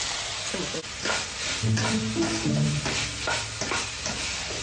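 Diced carrots tipped into a hot non-stick wok of frying ground meat, then a spatula stirring and scraping them around the pan over a steady sizzle. From about a second in come repeated short scrapes of the spatula against the wok.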